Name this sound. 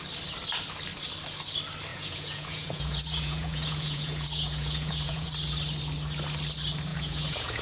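oystercatcher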